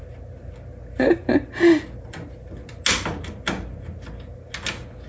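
Scattered light metallic clicks and taps as bolts are worked through a power brake booster's mounting bracket at the car's firewall, with one sharp click about three seconds in. A brief murmured voice comes a little after one second.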